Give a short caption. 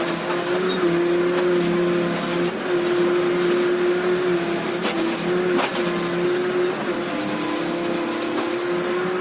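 Case 580 Super R backhoe loader's diesel engine and hydraulics running under load while the backhoe digs. There is a steady whine that briefly dips in pitch now and then, with a few sharp knocks.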